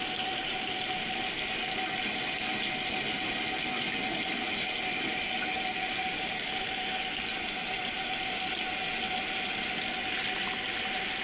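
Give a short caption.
Tap water running steadily into a bathroom sink, an even rushing noise with a faint steady tone in it.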